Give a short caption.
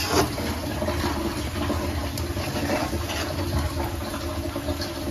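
Butter bubbling and frothing in a kadhai as it is rendered into ghee.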